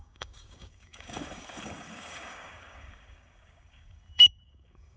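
A black retriever splashes into a pond about a second in, and the water churns as it swims off, dying away after a couple of seconds. Near the end comes a single sharp, loud click with a brief high ring.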